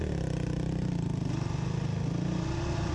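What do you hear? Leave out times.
Dirt bike engine running continuously as it rides a rough trail, its pitch rising and falling with the throttle, heard from on board the bike.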